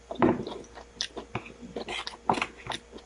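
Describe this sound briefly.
Close-up chewing and mouth sounds of a person eating food by hand: irregular short clicks.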